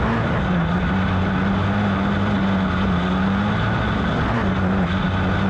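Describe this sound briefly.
Outlaw dirt kart's 250 engine running hard, heard onboard.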